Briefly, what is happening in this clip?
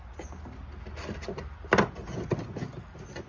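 Objects being handled and set down while sorting through a box of belongings: irregular knocks and clatter.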